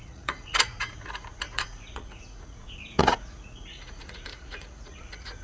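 Metal clicks and knocks of a spacer washer being handled and fitted onto a 7-inch circular saw by hand, with one louder knock about two and a half seconds in. The saw is not running.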